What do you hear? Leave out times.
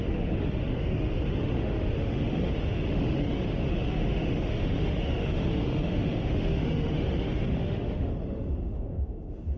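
Loud, steady wind rushing over the microphone of a selfie-stick camera on a tandem paraglider in flight.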